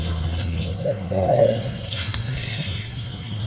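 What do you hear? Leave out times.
A dove cooing.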